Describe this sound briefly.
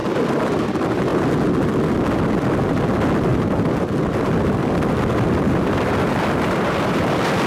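Strong wind rushing and buffeting on the microphone, a loud, steady roar with no break.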